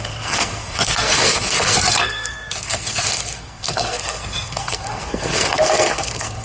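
Metal shovel scraping and clinking through charcoal briquettes and ash, scooping up coals that have turned white. The scraping comes in uneven strokes, heaviest about a second in and again near the end.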